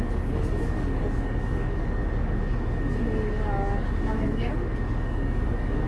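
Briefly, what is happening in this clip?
Cabin noise inside a 2002 New Flyer D40LF diesel city bus: a steady low drone from the running bus, with a thin steady high whine over it.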